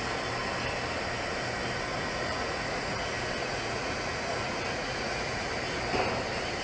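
TIG welding arc on a steel pipe joint, a steady even hiss. A steady tone comes in near the end.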